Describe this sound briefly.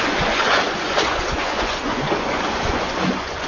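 Sea water washing against the shore rocks, with wind buffeting the microphone.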